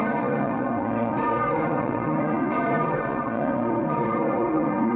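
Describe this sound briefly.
The twenty bells of the Herrenberg Stiftskirche ringing together in full peal: a dense, continuous wash of many overlapping bell strikes and their ringing tones.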